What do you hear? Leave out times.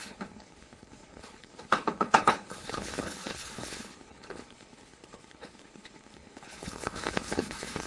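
Metal spoon clinking against a stainless steel tray and scraping through sugar and roasted soybean flour as the two are stirred together, in several spells of scraping.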